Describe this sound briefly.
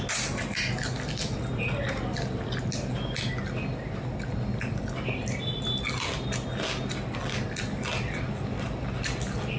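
A person chewing and biting food by mouth, with many small irregular clicks and crunches, over a steady low hum.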